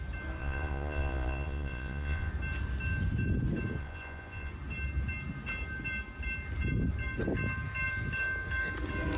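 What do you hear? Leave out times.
Union Pacific diesel locomotive sounding its horn for a grade crossing.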